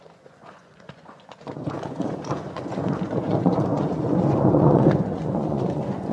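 A long rumble of thunder builds about one and a half seconds in, swells for several seconds and fades near the end, over faint scattered ticks.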